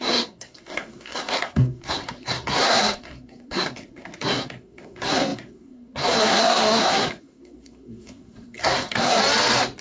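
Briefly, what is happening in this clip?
iMax 24 V cordless drill driving a stepped cone bit into wood. The motor whine sags and recovers under load.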